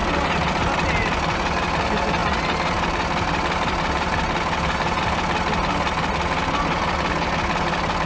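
Tractor engine running steadily at a constant speed.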